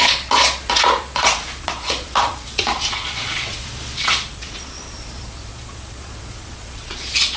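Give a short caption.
A spoon tapping and scraping against a small bowl as thick sour cream and ranch dressing is scooped out and dolloped onto a layered salad.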